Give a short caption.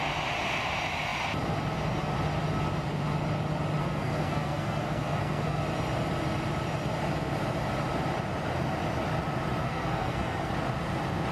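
Airbus A320 airliner's jet engines running steadily at low power as it taxis, a constant noise with a thin high whine.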